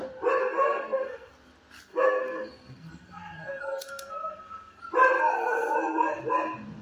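Dog barking and howling in loud outbursts lasting up to a second or more, three in all, with a fainter rising-and-falling call in between.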